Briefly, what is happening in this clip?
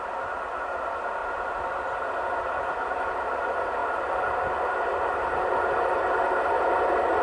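A 2M62UM diesel locomotive hauling a freight train approaches along the track. Its steady running rumble grows gradually louder.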